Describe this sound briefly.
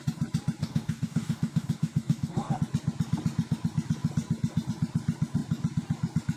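Engine of a small motorised wooden boat running steadily with an even, rapid pulse.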